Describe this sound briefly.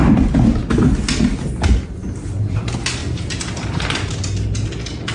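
Bengal cats' paws and claws thumping and tapping on a hardwood floor as they chase and pounce.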